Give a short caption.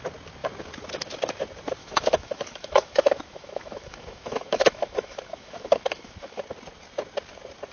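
Steel band clamp on a rubber pipe coupling being tightened with a hand tool.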